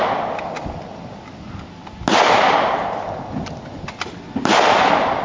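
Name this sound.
rifle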